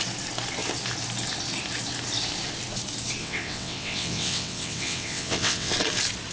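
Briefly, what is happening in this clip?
Water running in a grooming tub and wet rubbing as shampoo lather is worked into a cat's fur by hand.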